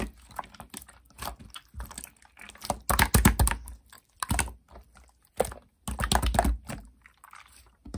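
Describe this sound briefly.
Hands squishing and pressing a clear blue slime, making sticky clicks, crackles and air-bubble pops.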